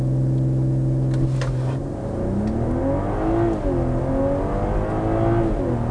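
BMW M340i's 3.0-litre turbocharged straight-six during a full-throttle 0–100 km/h launch. The revs are held steady for a couple of seconds, then climb under acceleration, dropping sharply at two quick upshifts about three and a half and five and a half seconds in before rising again.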